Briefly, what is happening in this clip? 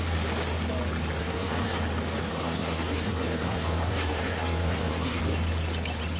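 River water running and splashing, with a steady low hum underneath.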